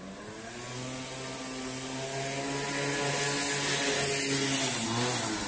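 A motor vehicle passing close by: a steady engine hum that grows louder, peaks about three and a half to four and a half seconds in, then drops a little in pitch and fades as it goes past.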